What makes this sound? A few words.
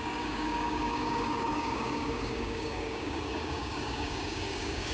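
freight train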